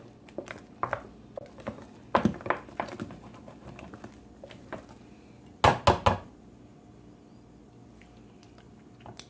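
A utensil stirring thick mashed potatoes in a stainless steel pot, with soft squishing and scattered light scrapes and clicks against the pot. About five and a half seconds in comes a quick run of about four sharp knocks of the utensil against the metal pot.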